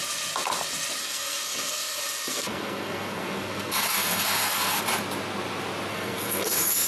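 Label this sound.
glass jars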